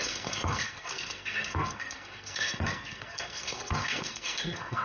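Red Fell-type Patterdale terrier scrambling after a tennis ball: about half a dozen sharp knocks and clatters at uneven intervals, with scuffling in between.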